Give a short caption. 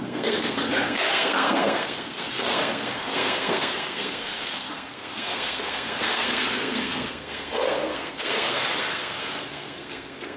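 A power supply's cardboard retail box being handled and opened: cardboard scraping and sliding, with several knocks as the box is tipped and set down.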